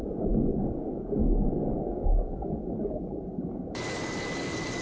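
Deep, swelling low rumble of underwater ambience. About four seconds in it cuts suddenly to a steady hiss with a faint high tone.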